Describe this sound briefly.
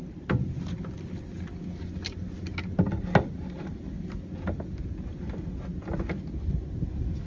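Handling noise of blue PVC pipe parts, wire and a plastic water bottle being fitted together by hand: scattered sharp plastic clicks and knocks.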